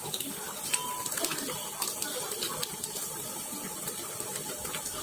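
Broth boiling in an aluminium pan on a gas stove: a steady bubbling hiss with many small pops.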